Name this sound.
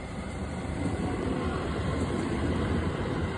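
train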